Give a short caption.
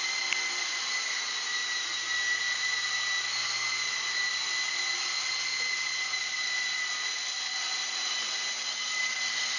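E-flite CX3 Huey coaxial RC helicopter's electric motors and rotors running in flight.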